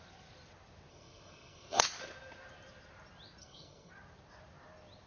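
Driver head striking a two-layer, Surlyn-covered Vice Drive golf ball off the tee: one sharp crack with a short ring, about one and a half seconds in.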